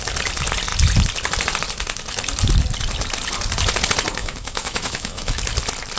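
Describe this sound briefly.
Common myna bathing in a shallow steel plate of water, splashing with its wings.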